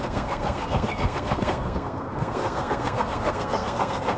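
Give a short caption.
Foam-covered alloy wheel scrubbed by hand with a soft wash mitt: steady, repeated wet rubbing strokes across the spokes.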